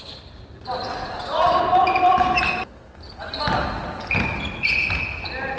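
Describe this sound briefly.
Live sound of a basketball game in a reverberant sports hall: players and coaches shouting, with a basketball bouncing on the wooden court.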